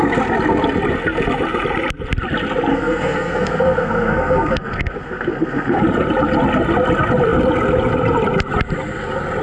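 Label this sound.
air bubbles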